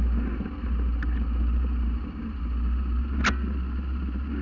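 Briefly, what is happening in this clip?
Quad bike (ATV) engine running close to the microphone as the machine rolls over a rough field track.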